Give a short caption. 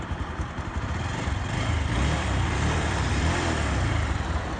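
Motorcycle engine running at road speed with wind buffeting the microphone.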